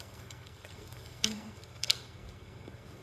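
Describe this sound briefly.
Eating sounds: a metal fork and a bamboo skewer clicking and scraping in a plastic food container of siomay in sauce, with chewing in between. Scattered short sharp clicks.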